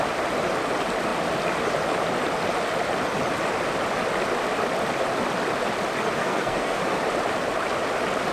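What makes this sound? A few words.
stream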